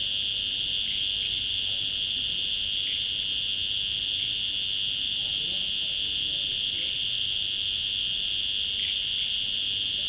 Koforidua, Ghana - Suburban Ghana Soundscapes 1
A part of field recordings for soundscape ecology research and exhibition.
Rhythms and variations of vocal intensities of species in sound.
Recording format AB with Rode M5 MP into ZOOM F4.
Date: 19.04.2022.
Time: Between 10 and 12 PM.